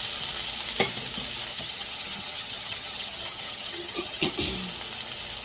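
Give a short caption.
Plant-based burger patties frying in a stainless steel skillet: a steady sizzling hiss that eases slightly over time.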